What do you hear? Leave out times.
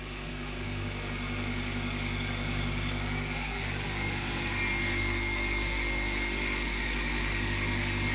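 Handheld electric polisher running steadily with a foam pad on a carbon fiber trunk lid.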